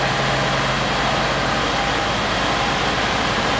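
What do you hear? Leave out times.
Fire engines running steadily at the scene of a large fire, under a dense, steady rushing noise.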